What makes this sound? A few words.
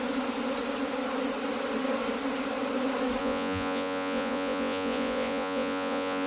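honey bees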